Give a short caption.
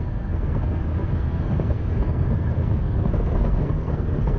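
Kymco's engine running steadily while riding along a gravel road, mixed with a steady low rumble of road and wind noise.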